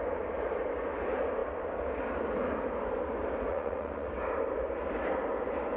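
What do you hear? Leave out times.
Engines of an Airbus A330-303, General Electric CF6-80E1 turbofans, running at high thrust as the airliner accelerates down the runway on its takeoff roll: a steady jet noise.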